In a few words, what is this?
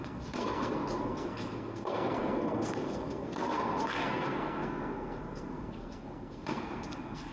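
tennis ball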